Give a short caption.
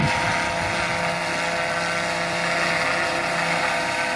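Radio-controlled scale model of a Bell UH-1 helicopter running, its motor and rotor making a steady whine with several held tones over a rushing noise, getting louder as the model comes closer.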